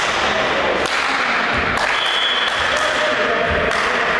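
Busy hubbub in a large sports hall, with a ball thudding on the floor about once a second. A short high whistle sounds about two seconds in.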